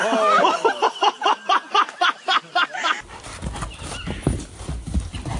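A person laughing hard in quick repeated bursts, about three a second. A little past three seconds in, the laughter cuts off and a horse's hooves thud on a dirt arena as it moves.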